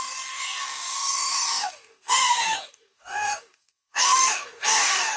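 Small toy drone's motors and propellers running with a steady high whine that cuts off about one and a half seconds in, then revving in four short bursts, each one falling in pitch as the motors spin down. To the owner it doesn't sound quite right.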